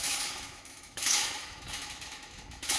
Sound effects > Other
A metal shopping cart rolled down the sidewalk recorded on my phone microphone the OnePlus 12R